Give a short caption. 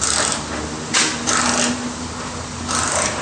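Ratchet spanner clicking in about four short bursts.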